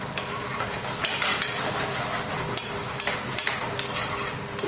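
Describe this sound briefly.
Curry sauce sizzling in a metal frying pan over a gas burner while a metal ladle stirs and scrapes around the pan, wiping the spices off its sides, with scattered clinks and knocks of the ladle against the pan.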